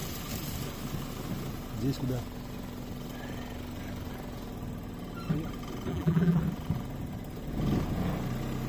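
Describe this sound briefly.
Engine of an all-terrain vehicle on large low-pressure tyres running as it crawls over rough ground, its pitch rising and falling with the throttle, with scattered knocks and scrapes from the bumps and brush.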